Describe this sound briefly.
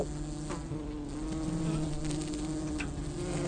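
A honeybee colony buzzing at the hive: many bees together making a steady hum that wavers slightly in pitch, with a few faint clicks.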